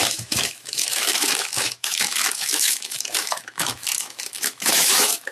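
White tissue-paper wrapping crinkling and rustling in irregular bursts as it is pulled open and crumpled by hand, loudest about five seconds in.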